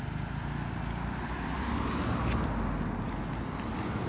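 Outdoor street noise: a steady low rumble of passing vehicles that swells about halfway through.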